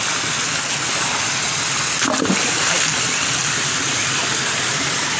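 Steady rushing of a small creek's water over its bed, with one short falling voice about two seconds in.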